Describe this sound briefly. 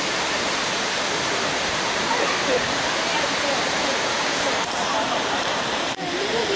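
Waterfall rushing steadily, a continuous even roar of falling water, with faint indistinct voices of people in the background.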